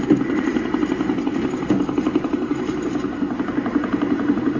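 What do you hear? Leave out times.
An engine running steadily, a dense rumble with a fast, even pulse.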